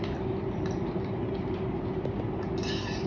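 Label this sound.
room tone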